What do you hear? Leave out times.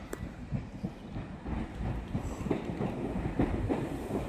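Class 313 electric multiple unit running through the station.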